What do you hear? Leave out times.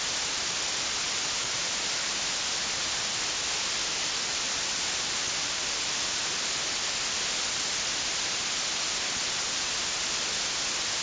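Loud, steady static hiss, strongest in the high end and unchanging, covering the sound track in place of the interview audio: an audio recording or transfer fault.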